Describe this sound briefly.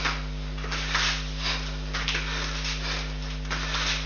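Rhythmic scuffing and brushing of feet and hands on a foam floor mat during a plank-position workout exercise, with a steady low electrical hum underneath.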